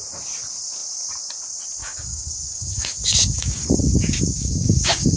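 Steady high-pitched insect chirring. From about halfway through, louder close rustling and a few sharp knocks join it.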